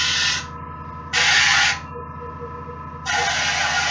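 Airbrush spraying paint in three short bursts of under a second each, a steady hiss with quiet gaps between.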